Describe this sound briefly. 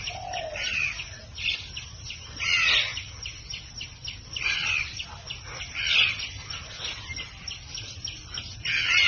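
Birds chirping.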